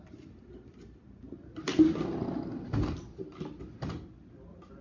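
A small dog nosing at a tennis ball can and its balls: a noisy scuffling rattle about one and a half seconds in, a dull knock a second later, and a few light clicks near the end.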